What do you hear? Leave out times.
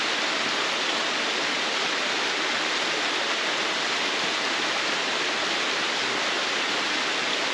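Small waterfall cascading down a sloping granite-like rock slab into a rocky mountain stream: a steady, unbroken rush of water.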